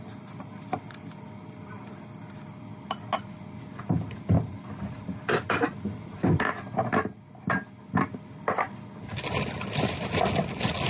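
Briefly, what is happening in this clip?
Dishes and utensils clinking and knocking at irregular intervals.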